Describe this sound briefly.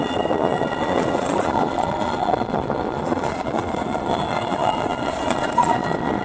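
Alstom Citadis electric tram moving off along the rails and passing, a steady rumble of wheels on track under a high whine of several steady tones from its motors.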